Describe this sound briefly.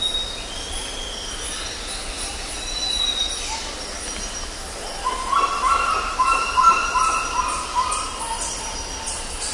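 Rainforest ambience: scattered whistled, gliding bird calls over a steady background hiss.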